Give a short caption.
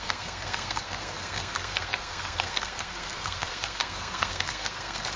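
HO-scale model trains running on KATO Unitrack.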